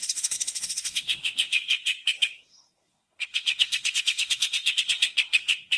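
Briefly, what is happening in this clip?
Recorded calls of a cililin (crested jay) and a kapas tembak bulbul on a songbird mastering track.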